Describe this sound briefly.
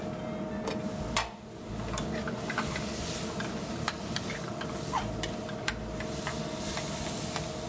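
Ground chicken with onions, bell pepper and garlic sizzling in a hot skillet while a spoon stirs it, clinking and scraping against the pan at irregular moments.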